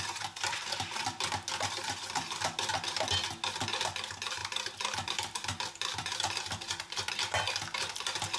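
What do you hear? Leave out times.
Wire whisk clattering rapidly against a stainless steel bowl, beating eggs as warm milk is poured in a little at a time so the eggs don't cook.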